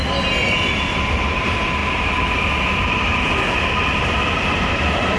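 Seohae Line electric multiple-unit train pulling out of an underground station platform: a steady low rumble of wheels on rail with thin, high whining tones over it.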